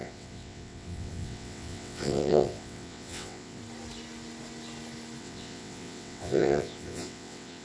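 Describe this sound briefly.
Dogs barking in play between an English Mastiff and a French Bulldog puppy.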